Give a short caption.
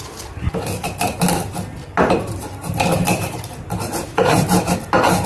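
Stone pestle grinding and pounding garlic, shallots, candlenut, cumin and salt in a stone mortar (Indonesian cobek and ulekan), gritty scraping strokes with knocks of stone on stone, pureeing them into a spice paste.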